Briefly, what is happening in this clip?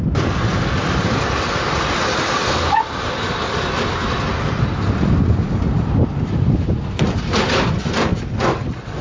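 Car running on an outdoor test track, a steady low rumble with wind noise on the microphone.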